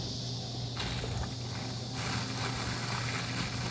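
Thin plastic bag rustling and crinkling as it is handled, getting busier about two seconds in, over a steady low hum.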